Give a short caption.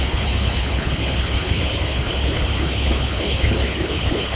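Construction-site noise.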